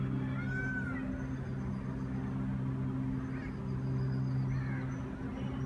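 An animal calling: two short rising-and-falling cries near the start and two shorter ones about halfway, over a steady low hum.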